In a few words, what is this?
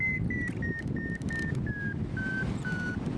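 variometer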